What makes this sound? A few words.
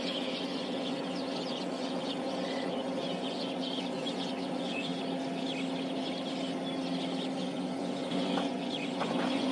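engine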